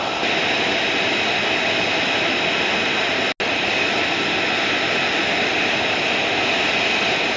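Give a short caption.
F-35C Lightning II's single Pratt & Whitney F135 turbofan running at ground idle: a steady rushing jet noise with a high whine on top. It breaks off for an instant several times, and its loudness shifts a little after each break.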